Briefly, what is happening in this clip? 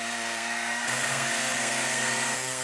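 Two Husqvarna chainsaws driving a double-ended chainsaw mill, running flat out as the long ripping chain cuts lengthwise through a log.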